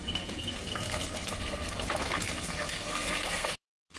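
Hot oil sizzling and crackling in a pan as green chillies, curry leaves and a bay leaf fry and a spoonful of ginger-garlic paste goes in; the sound cuts off suddenly just before the end.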